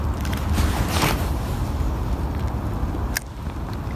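A cast with a spinning rod and reel: a swish about a second in as the line pays out, then a single sharp click past the middle, over a steady low rumble.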